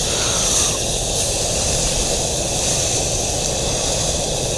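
Portable gas grill hissing steadily as sausages cook on its grill plate.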